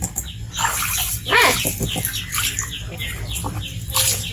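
Repeated short falling chirps, about three a second, with one brief, rising-then-falling animal call about one and a half seconds in.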